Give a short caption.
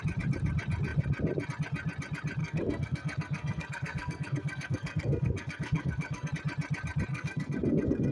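Small engine running steadily with a fast, even beat.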